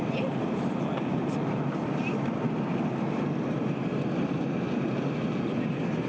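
Steady cabin noise of an Airbus A380 in cruise: an even, unchanging low rush of airflow and engine noise.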